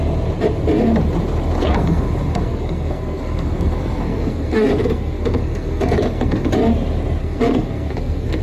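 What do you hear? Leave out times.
Jeep Wrangler Rubicon crawling over a large boulder at low speed.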